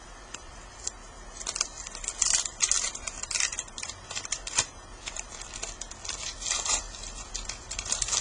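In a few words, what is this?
card pack wrapper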